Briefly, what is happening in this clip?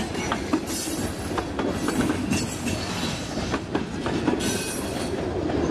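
Loaded freight cars (covered hoppers, a tank car and gondolas) rolling past close by at speed: a steady rumble of steel wheels on rail, with clacking over the rail joints and occasional wheel squeal.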